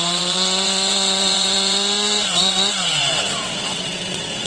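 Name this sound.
chainsaw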